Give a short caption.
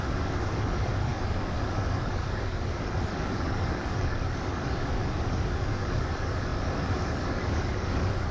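Steady in-flight cockpit noise of a Cessna Citation XLS business jet: an even rush of airflow and engine noise with a deep rumble underneath, unchanging throughout.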